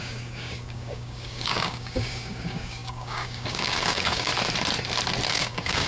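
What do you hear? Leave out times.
Plastic popcorn bag crinkling as a hand rummages in it for popcorn. There are a couple of short rustles.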